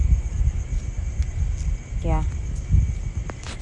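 Night ambience: a steady high chirring of insects over low rumbling wind noise on the phone's microphone, with a few sharp handling clicks near the end as the phone is turned.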